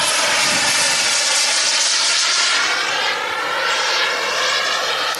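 Small model jet turbine (a JetCat of about 14 kg thrust in a Top-RC Odyssey RC jet) flying past: a steady rushing jet noise that swells to its loudest around the middle and eases off near the end, with a sweeping, phasing sound as the jet passes.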